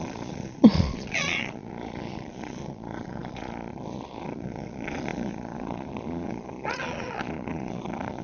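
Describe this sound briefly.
Ragdoll kitten purring steadily, held close to the microphone, with a few brief knocks in between.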